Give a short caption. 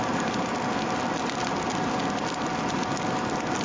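Brake-rotor forge burning hard under forced air.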